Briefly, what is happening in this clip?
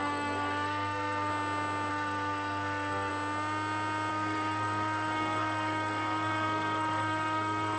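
Model seaplane's motor and propeller heard from on board.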